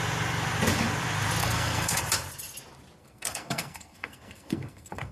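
A steady low mechanical hum that cuts off about two seconds in, followed by a scatter of clicks and knocks.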